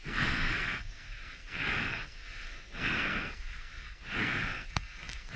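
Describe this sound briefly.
Surfboard paddling.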